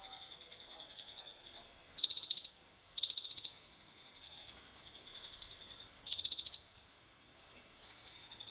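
Lovebird chattering in short bursts of rapid, high chirps, each under a second long, about six times with pauses between.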